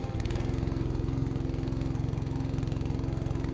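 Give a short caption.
A small combustion engine running steadily with a fast, even beat.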